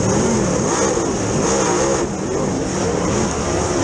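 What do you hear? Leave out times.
Dirt Super Late Model race car's V8 engine heard from inside the cockpit, revving up and backing off over and over as the car races through the turns. A steady high whine runs underneath.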